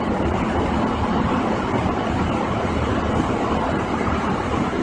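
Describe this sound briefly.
Steady rushing hum of a laminar-airflow compounding hood's blower fan.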